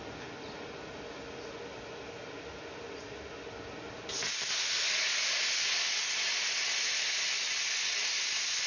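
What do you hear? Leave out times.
Plasma cutter's arc cutting through 5 mm steel plate on a 110-volt supply at 35 amps.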